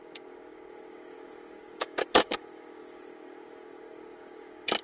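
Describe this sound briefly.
Hard metal clicks and clinks at irregular intervals, some in quick clusters, over a steady hum: rack hardware and tools being handled during a bike rack installation.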